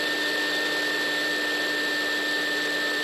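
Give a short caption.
Electric motor and propeller of a battery-powered model aircraft running at a steady, constant speed in flight: an unchanging whine over a hiss of rushing air.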